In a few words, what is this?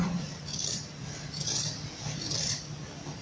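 scissors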